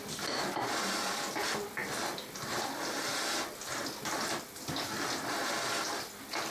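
Spoon stirring raw chicken pieces through a thick, wet marinade in a glass bowl: continuous wet squelching and sloshing, with a few sharp knocks of the spoon against the bowl.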